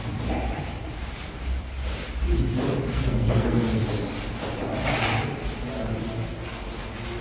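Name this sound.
marker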